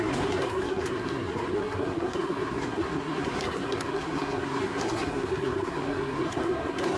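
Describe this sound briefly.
Thick curry stew simmering and bubbling in a pan while a spatula stirs it, with small clicks and scrapes against the pan.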